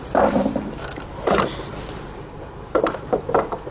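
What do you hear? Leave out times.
Irregular knocks and clinks, a dozen or so spread out and sharp, from a steeplejack's ladders and iron dogs being handled at a brick chimney.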